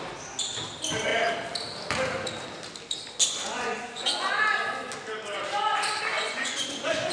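Basketball game sounds in a gym: players' voices calling out, sneakers squeaking on the hardwood court and the ball bouncing, with sharp hits scattered through.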